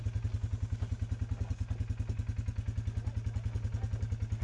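ATV engine running at a steady low idle, an even throb of about a dozen pulses a second, as the four-wheeler creeps down a steep rock drop in four-wheel drive low with almost no throttle.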